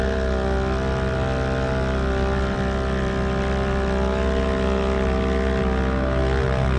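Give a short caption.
Can-Am Renegade ATV's V-twin engine running hard at high, steady revs while pushing through deep snow.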